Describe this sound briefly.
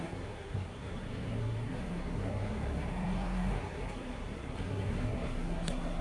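Low, steady rumble of motor vehicle engines.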